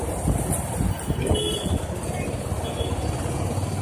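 Motorbike running at low speed through street traffic, a rough, uneven low rumble.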